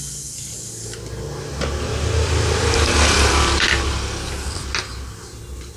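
Water spray from a washer jet cleaning a motorcycle gear shift lever and linkage, swelling about one and a half seconds in with a low hum beneath it. Two sharp metal clinks come near the end as the parts move.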